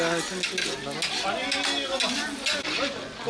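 Long-handled metal ladle stirring food frying in a large iron wok over a wood fire: a steady sizzle, with about seven sharp scrapes and clanks of the ladle against the pan.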